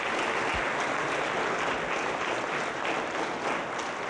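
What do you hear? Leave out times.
Audience applauding in a large hall.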